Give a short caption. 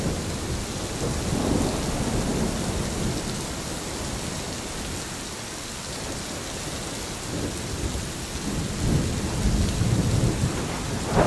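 Thunderstorm: steady rain with gusts of wind, and thunder rumbling several times in low swells.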